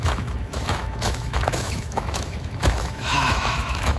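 Footsteps on wood-chip mulch: a handful of uneven steps.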